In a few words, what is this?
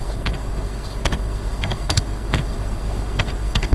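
keyboard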